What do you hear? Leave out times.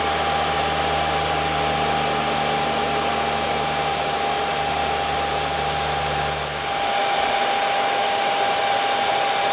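Aircraft jet engine running steadily: a constant high whine over a broad rush.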